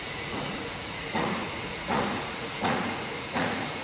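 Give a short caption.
Steady hum and hiss of machinery in a garment workshop.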